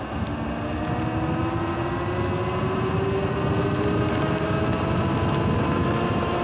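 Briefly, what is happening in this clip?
Sur-Ron Light Bee electric dirt bike's motor and drive whining.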